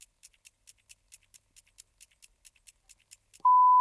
Clockwork Timer 01
Clockwork mechanism ticking type 1. Unedited sound.
bomb, clock, clockwork, escapement, machine, mechanism, tic, tick, ticking, time, timepiece, timer, watch